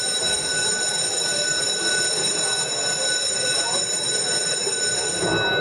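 One long, steady, high whistle blast with several overtones, held for about six seconds before it stops, over the murmur of the audience in the hall.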